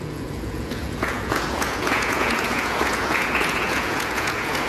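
Audience applauding, the clapping starting about a second in and quickly building to steady clapping.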